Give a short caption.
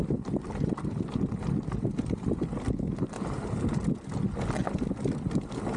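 Mountain bike rolling fast down a rocky, gravelly trail: a steady rumble of tyres over stones and wind buffeting the microphone, with frequent rattles and knocks as the bike bounces over rocks.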